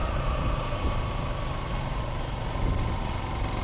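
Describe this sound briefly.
Motorcycle engine running under way, with a low rush throughout.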